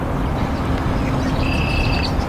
Nebraska City, NE, USA - Waterfront
Recorded with Zoom H2. Recordings from Nebraska City while in residence at the Kimmel Harding Nelson Center for the Arts in Nebraska City from May 13 – May 31 2013. Source material for electro-acoustic compositions and installation made during residency.